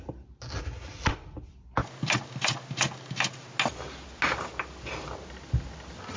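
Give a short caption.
Kitchen knife chopping a carrot on a wooden cutting board.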